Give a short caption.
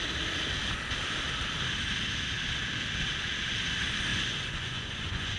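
Small open motorboat underway: its engine running steadily, with water rushing past the hull and wind buffeting the microphone.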